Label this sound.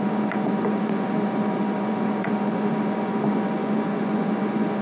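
electrical hum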